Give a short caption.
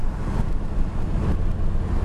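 Steady road and engine rumble heard inside a car's cabin while it cruises at highway speed.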